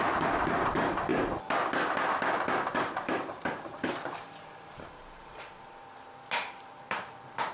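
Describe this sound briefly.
Hammer blows on red-hot steel on an anvil during knife forging.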